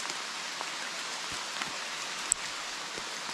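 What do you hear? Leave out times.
Steady rain falling, an even hiss, with scattered sharp ticks now and then.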